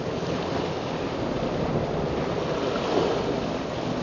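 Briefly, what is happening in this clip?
Steady rush of wind and water.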